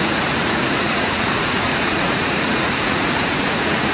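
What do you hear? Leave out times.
Steady rushing of whitewater rapids at the foot of a waterfall, even and unbroken.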